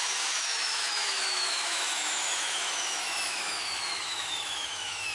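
Corded electric drill boring into a wall. It starts just after the beginning with a quickly rising whine, then runs on with a whine that slowly falls in pitch over a rough grinding noise.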